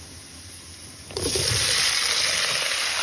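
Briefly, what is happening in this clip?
Onions frying in hot oil in a pan, a steady sizzle stirred with a wooden spatula.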